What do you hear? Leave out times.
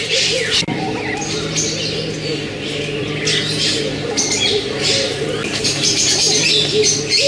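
Many birds chirping and calling at once, a dense mix of high chirps over lower repeated calls.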